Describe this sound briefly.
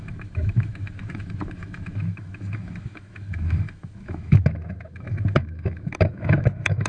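Mountain bike on a rough dirt trail, heard through a camera mounted on the bike or rider.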